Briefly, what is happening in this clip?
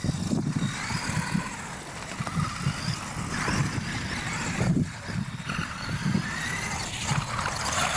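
Radio-controlled monster trucks racing on a dirt course: a motor whine that rises and falls with the throttle over a steady rumble of tires on dirt.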